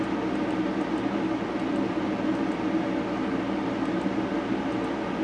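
Steady whirring hum and hiss of a running fan, unchanged throughout.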